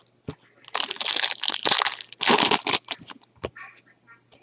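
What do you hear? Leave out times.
Foil wrappers of 2016 Bowman's Best baseball card packs being torn open and crinkled by hand.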